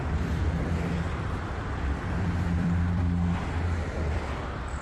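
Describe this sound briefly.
Busy street traffic: a steady low rumble of engines with several vehicles passing.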